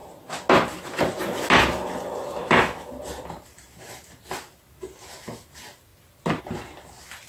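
Handling knocks and rustles from a foam-padded prop hand with claws as its wire-armatured fingers are bent into position on a glass-ceramic hob: three sharp knocks about a second apart, then fainter rustling and small clicks, with one more knock near the end.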